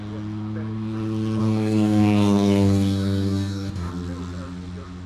Silverstone Circuit, Towcester, UK - British Motorcycle Grand Prix 2018... moto one ...
British Motorcycle Grand Prix 2018 ... moto one ... free practice one ... maggotts ... lavalier mics clipped to sandwich box ...